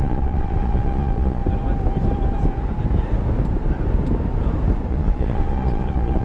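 Loud, steady wind rushing over the microphone of a camera mounted on a hang glider in flight, with a thin steady whistle on top.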